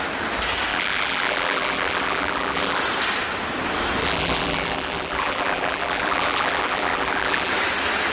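Ice hockey play heard from rinkside: a steady loud rush of rink noise, with a few sharp clacks of sticks and puck.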